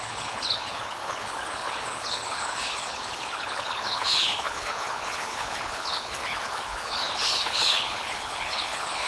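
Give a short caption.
Small birds chirping and twittering in short, quick calls scattered throughout, over a steady background hiss.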